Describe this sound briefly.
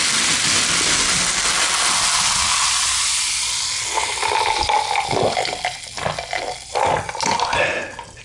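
Coca-Cola poured from a plastic bottle into a glass jar of ice cubes, the pitch of the pour rising as the jar fills. After the pour, the cola fizzes with small crackles and clicks from the ice.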